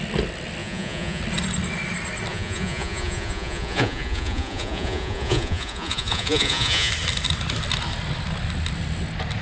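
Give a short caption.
Steady low rumble of a bicycle's knobbly front tyre rolling over paving and tarmac, picked up by a camera mounted on the front suspension, with a few sharp knocks as the bike jolts over bumps.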